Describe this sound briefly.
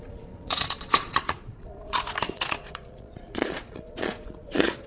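Close-up wet mouth sounds, smacking clicks and crackles.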